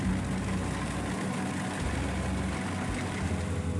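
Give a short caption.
Kubota DC70 Plus combine harvester running steadily in a rice field, its diesel engine and cutting and threshing machinery going together.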